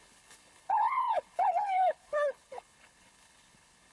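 A dog whining in four high cries that rise and fall in pitch. The first two last about half a second each and the last two are short.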